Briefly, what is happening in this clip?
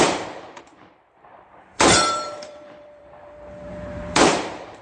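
A PSA Dagger 9mm compact pistol firing 124-grain full metal jacket rounds in slow, aimed fire.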